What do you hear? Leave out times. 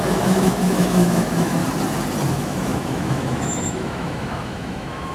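Botchan train, a diesel-powered replica of a steam-locomotive tram, running along street tram rails. Its engine drones steadily under the noise of the wheels on the track.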